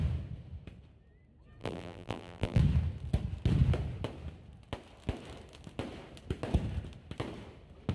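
Fireworks bursting overhead: a string of sharp bangs and crackles, with heavy booms just after the start and again around two and a half and three and a half seconds in, and a short lull about half a second in.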